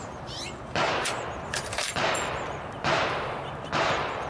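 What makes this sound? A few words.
gunshots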